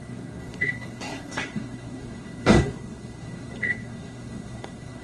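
Panasonic cordless phone handset giving two short, high key beeps about three seconds apart as its buttons are pressed. Between them comes a dull thump of handling, the loudest sound, over a low steady hum.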